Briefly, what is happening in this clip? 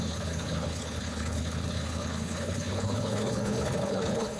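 Mechanical pecan tree shaker's engine running hard while its boom shakes the tree, with a rushing clatter of leaves, pecans and sticks coming down. The sound builds to a peak.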